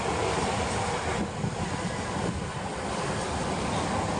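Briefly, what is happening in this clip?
Osaka subway 30000-series train departing from an underground station platform.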